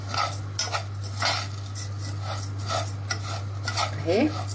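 A metal spoon scraping and stirring vermicelli in the bottom of a stainless steel pot, in irregular strokes about one or two a second, as the vermicelli toasts in ghee and starts to brown.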